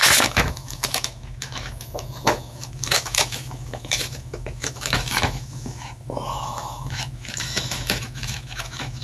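Plastic lure packaging being handled and opened: crinkling and clicking of plastic, loudest in the first second, then sparse light clicks and rustles as a soft-plastic bait is taken out.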